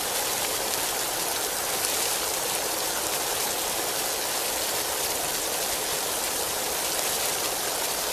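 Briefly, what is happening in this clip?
Heavy rain pouring steadily, a dense even hiss of water.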